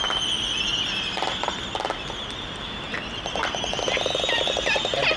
United States Minor Outlying Islands - Laysan albatross dancing ...
Laysan albatross dancing ... Sand Island ... Midway Atoll ... calls and bill clapperings ... open Sony ECM 959 one point stereo mic to Sony Mini disk ... warm ... sunny ... blustery morning ...
27 December